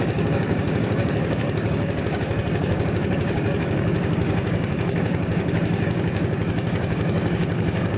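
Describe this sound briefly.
A wooden river boat's engine running steadily at an even pace.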